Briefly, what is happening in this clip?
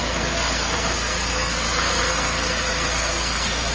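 Pressure washer running steadily while its wand jet sprays the wooden deck boards, a continuous hiss over a low machine hum.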